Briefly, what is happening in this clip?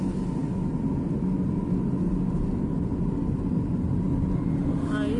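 Steady road and engine rumble heard from inside a moving vehicle.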